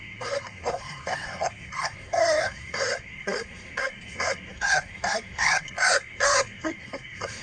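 Very young puppy whining, a string of short high-pitched cries, about two a second, loudest a little past the middle.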